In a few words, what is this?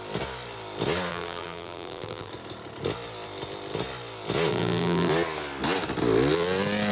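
dirt bike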